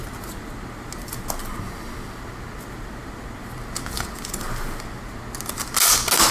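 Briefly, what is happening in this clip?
Trading cards and their clear plastic sleeves and wrappers being handled, crinkling and rustling with small clicks.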